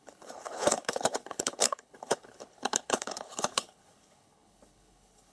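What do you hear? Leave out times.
Hands working on an RC car's chassis and wiring: short spells of rustling and scraping.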